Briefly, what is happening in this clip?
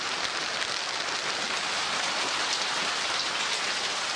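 Hailstorm: large hailstones and rain falling hard, a dense, steady hiss of countless impacts on roofs and ground, driven by gale-force wind.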